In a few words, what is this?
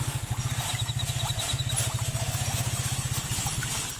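engine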